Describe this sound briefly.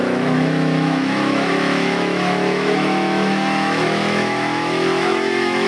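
Ford 347 stroker small-block V8, a carbureted 400 hp build, running a dyno sweep pull on an engine dynamometer. Its pitch climbs steadily up the rev range to nearly 6,000 rpm.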